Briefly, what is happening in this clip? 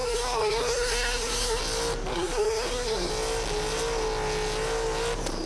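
Supercharged 427-cubic-inch V8 in a Holden Commodore ute running at high revs through a burnout, the pitch dipping and climbing back over and over as the throttle is worked. The rear tyres are spinning and squealing underneath.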